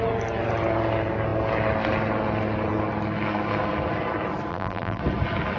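Sikorsky S-92 twin-turboshaft helicopter flying overhead: steady rotor and turbine noise, its tones sliding slightly lower in pitch as it passes.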